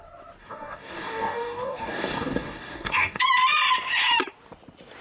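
Chickens vocalizing: soft clucking, then one loud held call of just over a second about two and a half seconds in. A sharp click comes right after it.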